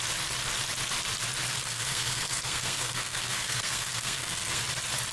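Pasta in a nonstick frying pan sizzling steadily with fine crackles as the liquid in it boils, over a steady low hum.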